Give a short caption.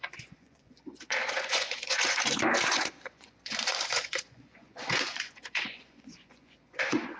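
An Upper Deck Trilogy hockey card pack wrapper being torn open and crinkled by hand, in a string of short rustling bursts.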